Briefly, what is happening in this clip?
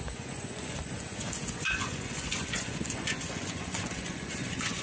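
Bamboo fish trap knocking and rattling against the rim of a metal pot as shrimp and small fish are shaken out of it, with water dripping.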